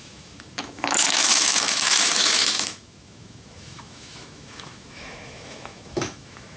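Dominoes toppling in a chain on a wooden floor: a dense clatter lasting about two seconds starting a little under a second in, then a few scattered single clicks as stray pieces fall, one sharper near the end.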